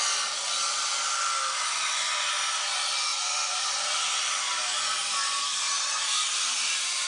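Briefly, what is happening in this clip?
Handheld angle grinder cutting through truck-body sheet metal, running in several stretches broken by short stops, its motor whine climbing back up to speed each time it restarts.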